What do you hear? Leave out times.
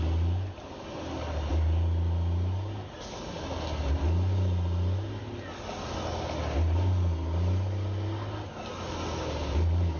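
Straight-piped Detroit Diesel Series 60 12.7-litre inline-six in a truck, heard from inside the cab.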